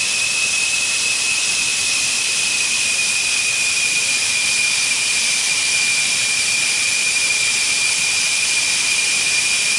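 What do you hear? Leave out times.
Jet engine running: a high turbine whine over a steady rush of hiss.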